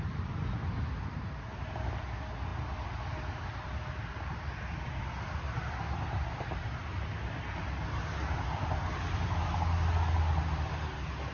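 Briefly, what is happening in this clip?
Wind buffeting the microphone over a steady hum of distant road traffic.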